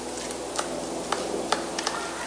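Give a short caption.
Pileated woodpecker chiselling into a tree trunk.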